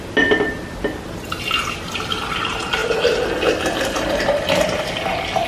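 Green juice poured from a plastic mixing bowl into a glass mason jar: a steady trickle whose pitch rises slowly as the jar fills. A light knock sounds about half a second in.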